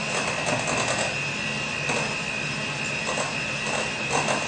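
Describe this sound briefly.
Electric hand mixer running on low, its beaters whirring and rattling in a glass bowl as a first portion of the flour mixture is beaten into cake batter.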